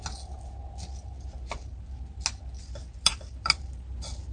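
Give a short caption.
A fork clinking and scraping against a ceramic bowl in irregular light taps, mixing minced meat into rice, over a steady low hum.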